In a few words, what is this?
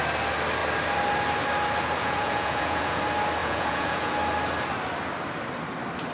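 diesel railcar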